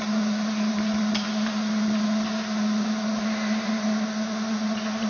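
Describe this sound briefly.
Fuel-fired parking air heater running after a successful ignition: its blower and burner give a steady hum with a rushing noise as it puts out hot air.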